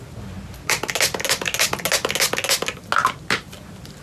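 A quick run of clicks and crinkling from makeup being handled. It starts about a second in and lasts about two and a half seconds.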